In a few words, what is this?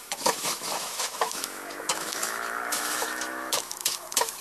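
chicken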